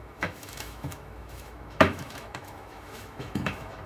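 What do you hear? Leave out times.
Kitchen knife working on a wooden cutting board while trimming cling film: a handful of scattered knocks and light scrapes.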